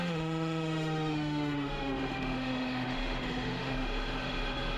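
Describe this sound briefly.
Sport motorcycle engine heard from onboard at track speed.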